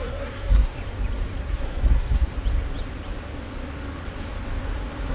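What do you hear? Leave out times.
Honey bees buzzing as they fly around the hive.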